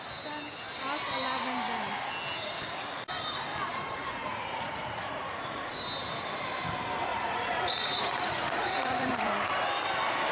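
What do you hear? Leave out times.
Volleyball play in a large hall with several courts: a constant din of many voices and players calling, over which volleyballs thud as they are struck and bounce, and sneakers squeak briefly on the court.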